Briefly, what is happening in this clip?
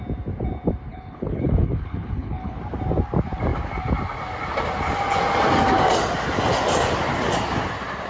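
A level crossing warning bell rings with a steady tone while a 521 series electric train approaches and runs past.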